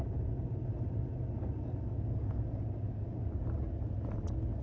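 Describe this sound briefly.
Concrete mixer truck's diesel engine running steadily, a deep low rumble.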